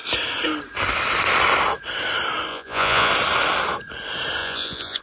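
A person blowing on a campfire's embers to stoke it up: a run of long, forceful breaths, about one a second, each a rush of air with a short pause between.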